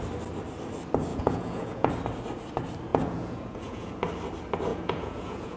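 Chalk writing on a chalkboard: irregular sharp taps and short scratches of the chalk as letters are formed.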